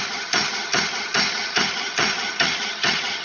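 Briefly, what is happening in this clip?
Hammer striking a steel drift to drive out a stuck brake pin on an Allis-Chalmers C tractor's axle housing. A few light taps.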